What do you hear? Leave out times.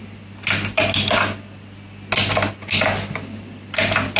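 Redragon Ida one-handed mechanical keyboard with clicky Outemu Blue switches being typed on: bursts of rapid, sharp key clicks.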